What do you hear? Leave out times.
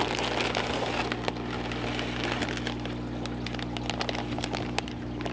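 Plastic fish shipping bag crinkling as it is handled and lifted, with many small crackles over a steady low hum.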